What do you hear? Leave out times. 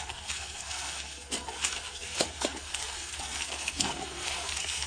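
Water splashing and trickling in a shallow plastic paddling pool as a Rottweiler and a Siberian husky move about in it and are washed by hand, with many small irregular splashes.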